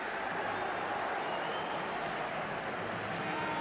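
Football crowd noise, a steady wash of many voices reacting to a near miss and the goalkeeper's save.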